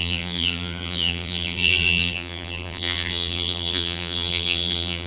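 Small birds chirping over and over with short, high, falling calls. From about three seconds in, a steady high buzz joins them for about two seconds.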